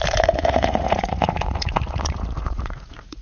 pouring can
Recorded two can / tins with beer
soda, drink, beverage, can, aluminum, liquid, glass, pouring, tin